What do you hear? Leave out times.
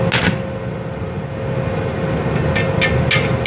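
Stick (MMA) welding arc from a Multipro 160A inverter welder with a 2.6 mm electrode, run on a 900-watt household supply: the arc is struck again and again in short crackling snaps.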